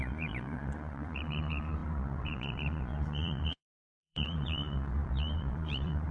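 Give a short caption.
A songbird singing a long run of short, high chirps over a steady low rumble of city traffic, with a faint tone slowly rising and falling in the background.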